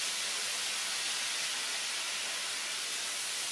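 Steady sizzling hiss of ground pork and vegetable lumpia filling frying in a hot pan while soy sauce is poured in.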